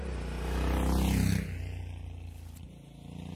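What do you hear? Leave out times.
Honda Africa Twin CRF1100's parallel-twin engine on its stock exhaust, revving hard as the motorcycle passes close by at speed.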